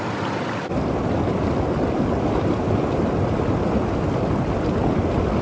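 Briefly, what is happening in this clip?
Mountain stream water rushing and splashing over smooth stone, a steady rush.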